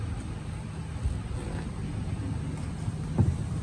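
Steady low hum of a small air compressor running to feed a pneumatic staple gun, with a soft knock about three and a half seconds in.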